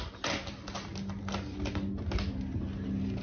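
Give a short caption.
Vinyl wrap film being lifted and stretched over a car hood, crackling with irregular small clicks as the adhesive lets go of the paint.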